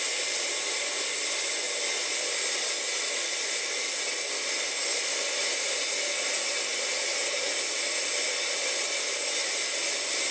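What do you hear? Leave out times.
Safety valve of the C12 66 steam tank locomotive blowing off while the engine stands, a steady hiss of escaping steam as it vents excess boiler pressure.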